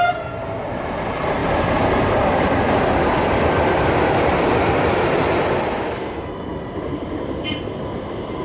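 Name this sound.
train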